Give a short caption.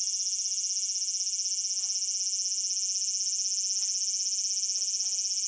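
A large brown cicada (aburazemi) shrilling continuously.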